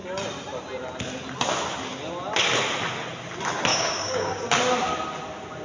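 Badminton rackets striking a shuttlecock during a doubles rally, four sharp hits about a second apart, with players' voices between them.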